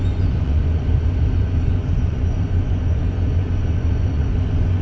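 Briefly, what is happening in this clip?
A car ferry under way: the steady low drone of its engines under a rush of water and wind.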